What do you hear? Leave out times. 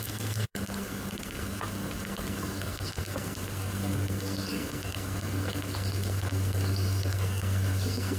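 Hens clucking now and then among scattered clicks and rustles, over a steady low hum.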